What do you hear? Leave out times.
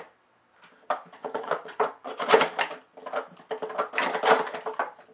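Speed Stacks frosted plastic sport-stacking cups being rapidly stacked up and taken down on a stacking mat: fast runs of light plastic clicks and clatters, coming in quick bursts.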